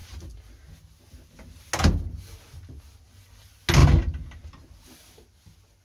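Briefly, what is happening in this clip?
Doors of a 1960s ZUD passenger lift shut with three sharp bangs. After a short pause the two-speed lift motor starts and the car travels with a steady low hum.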